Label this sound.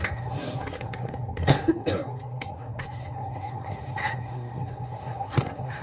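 cough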